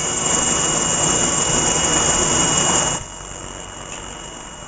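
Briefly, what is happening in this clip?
F.P.T. Ronin machining center drilling dowel holes in hard material with a through-coolant drill on a multi-axis head, run at half speed and feed.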